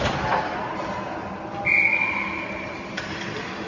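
Ice hockey referee's whistle: one steady, high, sharp blast lasting a little over a second, about two seconds in, the signal to stop play.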